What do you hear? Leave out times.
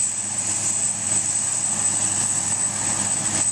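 Eurocopter AS332 Super Puma helicopter idling on the ground with its twin turbine engines running and main rotor turning before takeoff: a steady high turbine whine over a steady low hum and rushing rotor noise.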